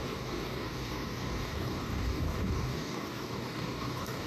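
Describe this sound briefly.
Truck engine running steadily, driving the hydraulic boom crane mounted on it while a load of boards is lifted.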